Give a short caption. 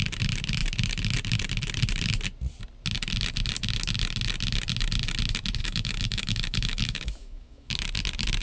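Typing on a sound-dampened Kit Adam R2 Lego-brick mechanical keyboard with S² linear switches and OEM-profile PBT keycaps.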